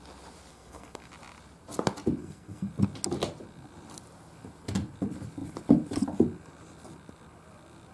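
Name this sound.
handling noise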